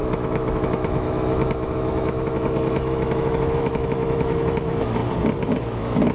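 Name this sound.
motorcycle engine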